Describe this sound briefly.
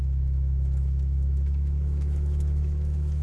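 Jeep Wrangler engine pulling under load in four-wheel drive through deep mud.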